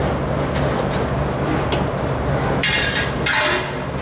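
Steady low hum of a robotic milking stall's machinery, with two short, loud bursts of hiss about two and a half and three and a half seconds in and a brief one near the end.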